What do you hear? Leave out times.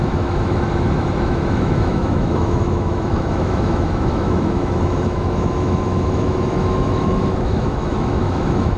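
Motorcycle engine running at steady road speed under loud wind rush, its pitch drifting gently up and down as the revs change.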